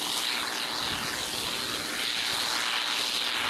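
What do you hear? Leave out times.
Massey Ferguson 750 combine harvester working in wheat at full throttle: a steady, loud engine drone mixed with the rush of the threshing machinery.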